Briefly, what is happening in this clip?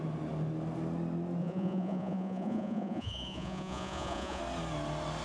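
Škoda Favorit rally car engine driven hard, revving up and dropping back over and over through gear changes and corners as it passes. It is loud throughout.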